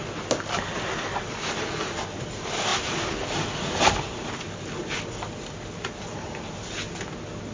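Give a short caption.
Rustling and soft knocks of trainers being handled, pulled onto the feet and laced up, with clothing rustle.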